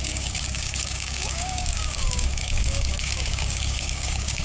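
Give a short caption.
Tractor engine running steadily as it approaches, under the dense crackling of a pile of burning olive branches.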